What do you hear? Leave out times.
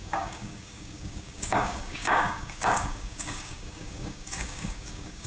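Chef's knife dicing onion on a wooden chopping board.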